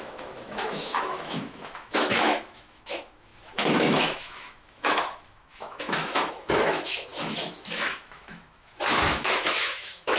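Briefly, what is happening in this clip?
Old vinyl flooring being ripped up by hand: repeated tearing and scraping with a few sharp knocks as pieces are pulled free and dropped.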